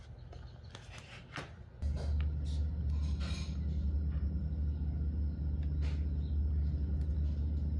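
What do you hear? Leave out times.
Hands working paper and cardboard on a desk: scattered light taps, short rustles and the rub of a glue stick.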